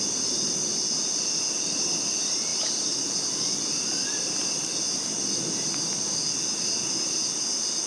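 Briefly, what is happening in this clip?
Night insects chirring in a steady, pulsing high drone.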